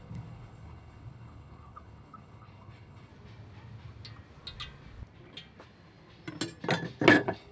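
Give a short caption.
Garlic cloves being peeled by hand over a wooden chopping board: light scattered clicks and crackles.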